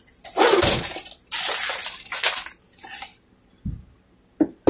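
Plastic wrapping and bags of a diamond painting kit crinkling and rustling as they are handled, in several bursts, with a few short knocks near the end as items are set down.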